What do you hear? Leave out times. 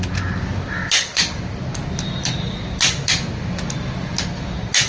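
Click-type torque wrench clicking as it reaches its 40 lb-ft setting on each cylinder head bolt, tightened one after another.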